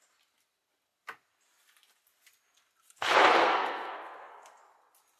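A single gunshot about two and a half seconds in, sudden and loud, dying away over about two seconds as it echoes. It is not from the rifle on the bench, which is being loaded. Before it come a few light clicks.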